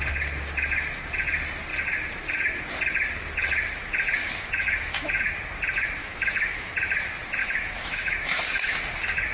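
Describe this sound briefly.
Tropical forest insects calling: a steady high-pitched drone.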